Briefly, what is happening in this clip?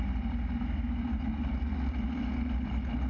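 Super Stock race car's engine running steadily at low revs, heard from inside the cockpit, with no revving or changes in pitch.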